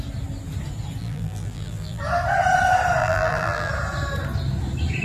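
A rooster crowing once: one long pitched call of a little over two seconds, starting about two seconds in, over a steady low background noise.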